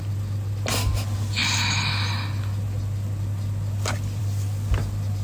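Close-up kiss sounds into the microphone: a few short, sharp lip smacks and a soft breathy sigh about one and a half seconds in, over a steady low hum.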